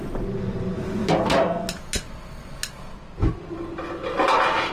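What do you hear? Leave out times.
Water pouring and splashing in several bursts.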